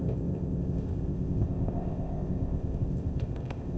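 A Cadillac CTS-V's V8 at low speed, heard from inside the cabin as a steady low rumble with road noise.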